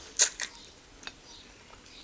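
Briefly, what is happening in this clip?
Close-miked eating sounds: chewing and lip smacks, with irregular soft clicks and wet noises of fingers working rice and mutton, as the food is eaten by hand.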